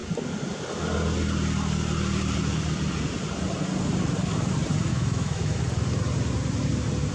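Steady outdoor background noise: a low hum, like distant road traffic or an engine, under a broad hiss, growing a little louder about a second in.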